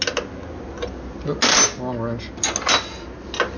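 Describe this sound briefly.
A steel wrench and nut clicking and tapping against a starter solenoid's terminal post as the nut is run on and snugged.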